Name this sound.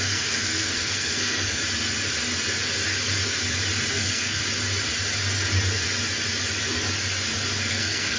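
running water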